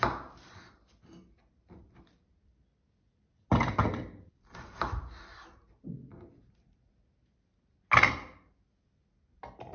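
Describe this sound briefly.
Kitchen work sounds: about half a dozen separate knocks and scrapes of utensils on wood and dishes, with short quiet gaps between them.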